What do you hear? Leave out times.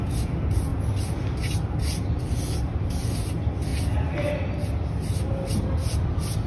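Soft rubbing and scraping as a steel spoon spreads paste over thin rolled dough and hands smooth the stacked layers flat, over a steady low hum.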